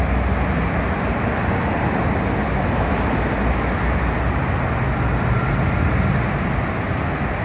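Steady outdoor rumble of road traffic mixed with the low drone of a distant train on the tracks.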